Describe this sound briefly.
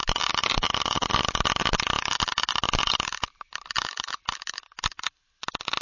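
Rain striking close to the microphone: a loud, dense crackle of drops.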